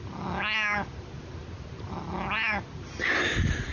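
Domestic cat meowing twice, two short calls about two seconds apart, followed near the end by a brief rustling noise with a low thump.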